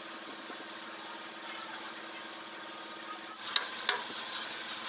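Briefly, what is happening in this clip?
Steady mechanical hum with one constant tone. Over it come a few sharp metal taps as a hand tool works the radiator's top tank.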